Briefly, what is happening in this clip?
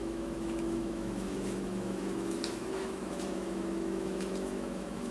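Steady mechanical hum of a running household machine, with a few faint scattered clicks.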